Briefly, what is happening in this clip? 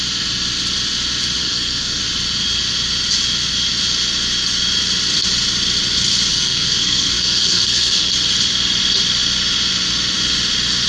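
John Deere compact tractor's diesel engine running steadily and growing louder as the tractor drives up close, with a few short clicks along the way.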